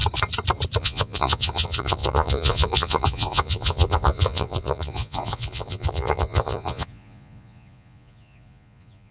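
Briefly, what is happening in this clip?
Ginger and garlic being crushed on an ammi, a stone grinding slab, with its stone roller: a fast run of stone-on-stone strikes.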